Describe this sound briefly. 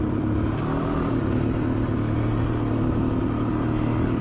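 Dual-sport motorcycle engine running steadily under way on a dirt road, with rushing road and wind noise.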